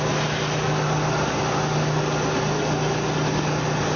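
Kraft paper making machine running: a steady low hum under an even, unbroken noise of its rollers and drives.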